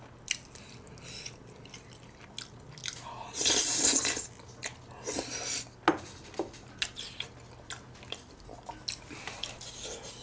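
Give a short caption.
Close-miked eating of spicy tteokbokki and wide glass noodles: wet chewing, slurping and sharp mouth and chopstick clicks.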